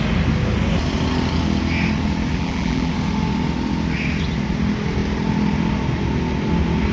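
Steady low mechanical hum with two short high chirps, about two seconds apart.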